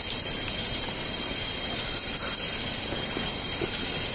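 Night insects calling: a steady high trill with short high chirps in groups of three or four about every two seconds, all faint.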